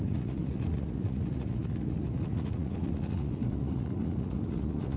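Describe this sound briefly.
Steady low rumble inside a Boeing 777 cabin as the airliner taxis: engines at low thrust and the wheels rolling over the taxiway, with faint knocks from the joints in the pavement. It keeps an even level with no spool-up.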